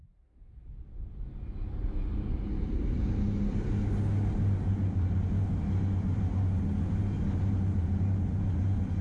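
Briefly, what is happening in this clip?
Electric passenger trains on an overhead-wired main line.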